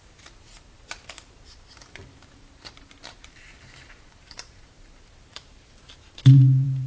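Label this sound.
plastic packaging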